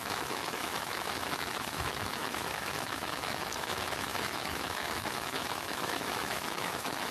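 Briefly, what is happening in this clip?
Heavy rain falling, a dense, steady hiss of downpour that starts abruptly.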